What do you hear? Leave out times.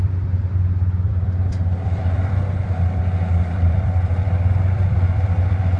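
Heavy diesel engines of a Liebherr 984 mining excavator and dump trucks running steadily with a deep hum.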